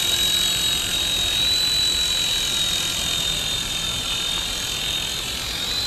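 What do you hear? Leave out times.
Silverlite Spycam 2 coaxial micro RC helicopter's electric motors and rotors whining as it flies, a steady high whine that wavers slightly in pitch.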